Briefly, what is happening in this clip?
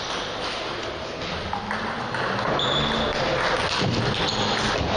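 Table tennis ball clicking back and forth off the bats and the table during a rally.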